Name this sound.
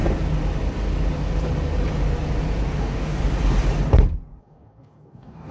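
vehicle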